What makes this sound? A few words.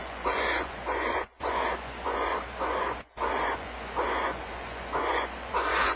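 barn owl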